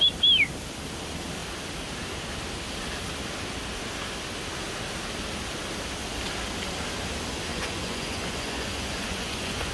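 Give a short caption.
Steady rushing of flowing water from a mountain stream or waterfall.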